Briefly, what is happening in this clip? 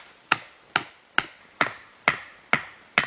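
A hatchet pounding wooden stakes into the ground at the ends of a log-frame cot.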